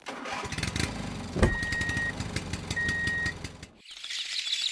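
A tractor engine starts and runs with a dense rattle, with a knock about one and a half seconds in and two short, high, steady beeps like a horn. It cuts off abruptly about four seconds in, and outdoor ambience with bird-like chirping takes over.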